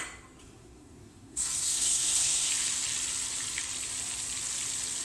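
Sun-dried vathal hitting hot oil in a kadai and deep-frying: a loud, hissing sizzle starts suddenly about one and a half seconds in and keeps up steadily. Two faint taps come before it.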